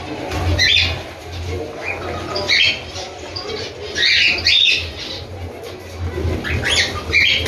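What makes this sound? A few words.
bird flock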